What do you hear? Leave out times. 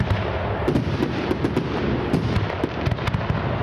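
Professional fireworks display: shells and comets being fired and bursting in rapid, irregular bangs and pops.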